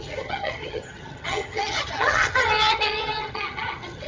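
Girls' voices, with unclear protesting and scuffling. Past the halfway mark comes a loud, high, wavering whine.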